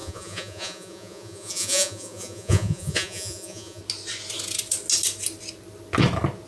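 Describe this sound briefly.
Small knife slicing through raw peeled potatoes held in the hand, a series of short crisp cuts.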